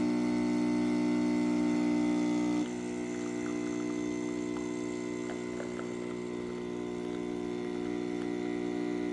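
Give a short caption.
Donlim espresso machine's electric pump humming steadily while it pulls a long lungo shot.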